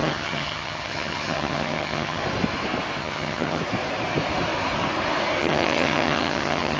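Twin Pratt & Whitney Canada PW123 turboprop engines of a Bombardier Dash 8-300 running at taxi power, a steady propeller and turbine drone that grows slightly louder as the aircraft comes closer.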